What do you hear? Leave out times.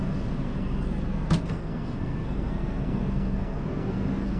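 Passenger train moving off, a steady rumble of the coaches with a low hum that comes and goes. A few sharp clacks of the wheels on the track.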